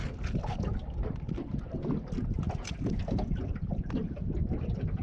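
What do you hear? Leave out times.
Wind buffeting the microphone in an uneven low rumble, with frequent small knocks and taps and some water sound from a small boat on the water.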